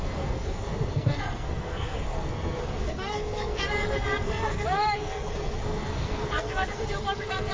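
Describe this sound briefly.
Passengers' voices talking over the steady low rumble of a moving train carriage.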